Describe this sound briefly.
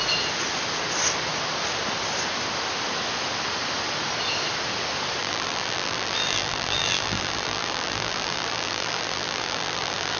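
Steady rushing of water over a river dam.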